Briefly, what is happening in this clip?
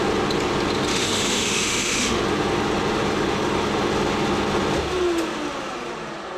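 Small bench metal lathe running, its turning tool cutting a thin brass screw shaft held in a six-jaw chuck: a steady motor and spindle running, with a higher hiss of the cut coming and going in about four passes.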